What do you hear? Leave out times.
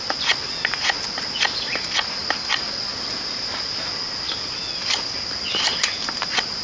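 Fixed-blade knife shaving and cutting a green wooden stick.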